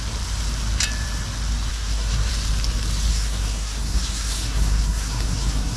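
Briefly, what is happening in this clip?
Wind buffeting the microphone with a steady low rumble, over the hiss of pork frying in a small pot on a wood fire, with a few light clicks as it is stirred with chopsticks.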